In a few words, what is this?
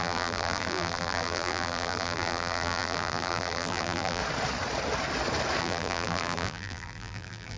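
water flow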